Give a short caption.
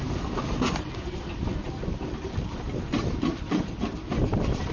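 Steam engine running, a regular beat of exhaust chuffs over a steady steam hiss.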